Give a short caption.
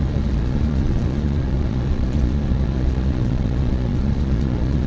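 Steady road noise of a car at motorway speed, heard inside the cabin: a continuous low rumble of tyres and engine with a faint steady hum.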